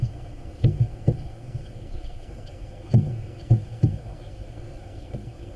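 Several dull knocks and thumps inside a wooden nest box as barn owl nestlings shift, scratch and flap on the floor, the loudest about three seconds in. Faint small-bird chirps sound in the background.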